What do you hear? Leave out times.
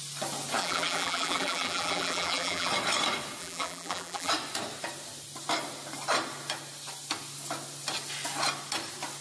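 A steel ladle stirs and scrapes a cabbage-and-spice mixture around an aluminium kadai over light sizzling.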